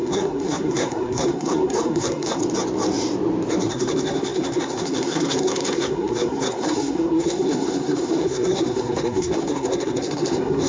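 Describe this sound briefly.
Glass dip pen nib scratching faintly across paper in quick, repeated short strokes as it writes letters and hatching, with brief pauses between bursts of strokes.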